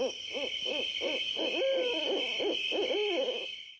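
A bird hooting in a quick series of short rising-and-falling calls, about three a second, over a steady high chirr; both stop shortly before the end.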